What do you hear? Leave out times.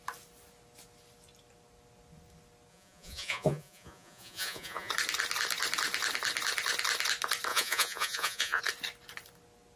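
Paint being stirred with a stick in a small plastic cup, thinned with water.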